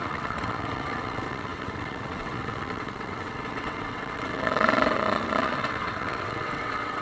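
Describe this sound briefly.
Dirt bike engines on a forest trail.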